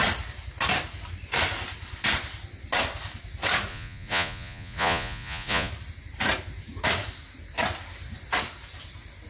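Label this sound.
hoe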